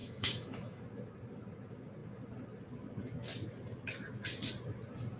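Small glass and metal beads clicking and rattling as they are picked from a bead tray and handled, a few light clicks just under half a second in and a cluster of them about three and a half to four and a half seconds in.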